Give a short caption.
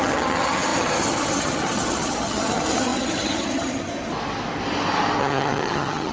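Twin turbofan engines of a Cessna Citation Latitude business jet: a steady jet roar with a faint high whine.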